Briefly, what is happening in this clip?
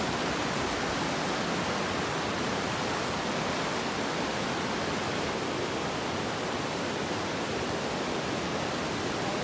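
Steady rushing of a rocky mountain river's rapids, an even wash of water noise that does not change.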